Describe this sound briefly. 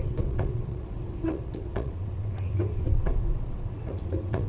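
Light, irregular clicks and ticks from hands-on work at a motorcycle's rear brake caliper while the bleeder valve is open during brake bleeding.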